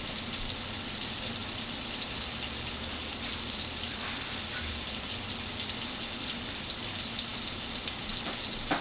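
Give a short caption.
Floured fish pieces deep-frying in hot oil in a cast-iron skillet: a steady sizzle with scattered pops and crackles.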